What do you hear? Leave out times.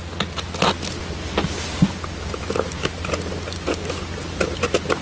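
Scattered light clicks and taps of small handwork: tweezers and fingers handling the card and paper parts of a miniature room, over a low steady hum.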